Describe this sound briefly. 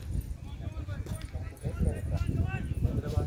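Indistinct distant voices over a low, uneven rumble.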